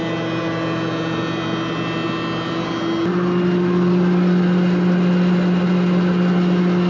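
A woodshop machine motor running with a steady hum. Its pitch steps abruptly about three seconds in and again near the end.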